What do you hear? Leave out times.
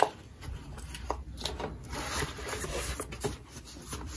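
A paper planner being handled: pages turned and rustled and the cover rubbed, in irregular short rustles with a few sharper ones.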